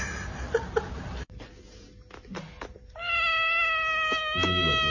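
A cat giving one long, drawn-out meow from about three seconds in, holding steady and dropping slightly in pitch at its end. Before it, about a second in, come two brief sharp sounds.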